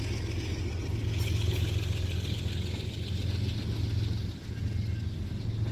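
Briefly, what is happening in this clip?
A CN freight train's two GE diesel locomotives, an ET44AC and an ES44AC with V12 engines, approach and pass with a deep engine rumble that grows steadily louder.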